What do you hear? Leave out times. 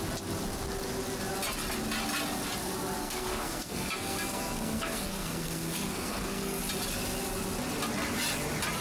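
Beef makchang (entrails), garlic and green peppers sizzling on a hot flat griddle, tossed and scraped with metal spatulas that click and scrape against the plate.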